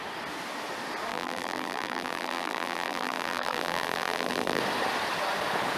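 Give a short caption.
A Northern diesel multiple unit running into the platform and passing close by.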